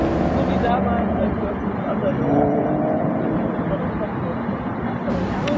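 Steady hum of road traffic rising from the streets far below, with indistinct voices of people close by in the first half.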